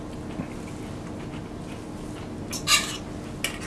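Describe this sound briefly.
Serving spoon and utensils clinking and scraping against stainless steel bowls as salad is dished out, in scattered sharp clinks, over a faint steady hum.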